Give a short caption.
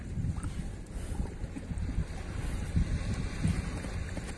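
Shallow seawater sloshing and splashing as hands grapple in a rock hole with an octopus that is still resisting and won't come out, over a low steady rumble.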